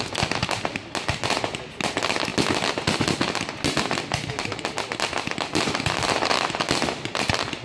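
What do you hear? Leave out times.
Fireworks display: a dense barrage of aerial shells bursting.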